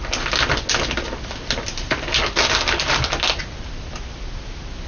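Clear plastic zip-top pouch of a worm binder being handled and pressed shut: faint crinkling of plastic with quick small clicks, mostly in the first three and a half seconds, then quieter.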